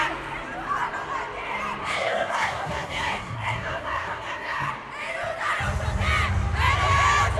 Mons, Belgium - K8strax race - Kallah girl scouts
Because it's us and we are proud to be like that ! Every year, scouts make a very big race, using cuistax. It's a 4 wheels bicycle, with two drivers. The race was located in the past in the city of Court-St-Etienne ; now it's in Mons city. The recording begins with horns. After, 2:45 mn, the Kallah guides (understand the river Kallah girl scouts) shout and sing before the race. I travel along them. Everybody is very excited to be here. The race is called k8strax. Its a codename for thighs + hunt down.